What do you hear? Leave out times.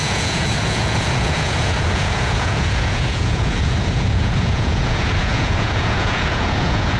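Boeing 747-400F freighter's four jet engines spooling up for takeoff.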